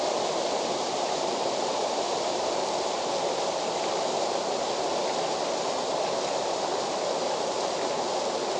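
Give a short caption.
Waterfall rushing in a steady, even roar of falling water.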